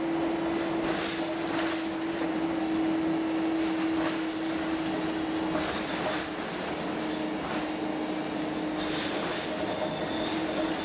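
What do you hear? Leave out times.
Wright StreetLite single-deck bus under way, heard from inside the passenger saloon.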